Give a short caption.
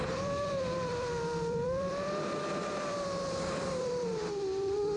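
FPV quadcopter's brushless motors whining loudly.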